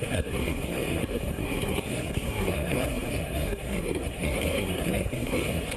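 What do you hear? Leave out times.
Mountain bike riding fast downhill on a dry dirt trail: a steady, loud rumble of wind on an action camera's microphone mixed with tyres on dirt and the bike rattling over bumps.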